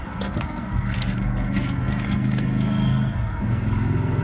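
Car engine idling, heard from inside the cabin as a steady low hum that changes slightly about three and a half seconds in. A couple of sharp knocks come near the start.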